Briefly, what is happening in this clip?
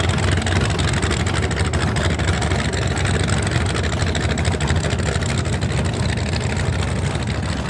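Offshore race boat's engine running steadily at low speed, an even mechanical rattle as the boat motors away.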